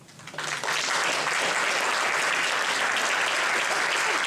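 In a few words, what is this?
applause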